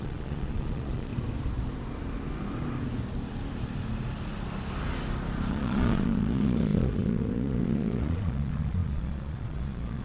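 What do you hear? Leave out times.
Street traffic.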